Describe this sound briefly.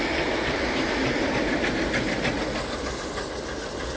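A steam-hauled passenger train passing close by.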